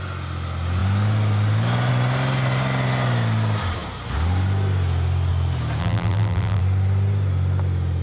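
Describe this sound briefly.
4x4 pickup truck's engine revving hard under load on a slippery hill climb.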